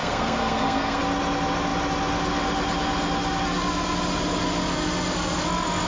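Peterbilt 389 semi truck idling with its PTO engaged, running the trailer's hydraulic-driven product pump: a steady drone with a steady whine over it. The pump is working against a closed valve and pressuring up the hose. A brief rush of noise comes near the end.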